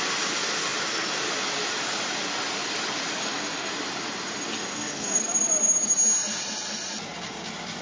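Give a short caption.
Orange diesel-electric locomotive hauling a train of blue passenger coaches slowly past: engine running with wheels rolling on the rails.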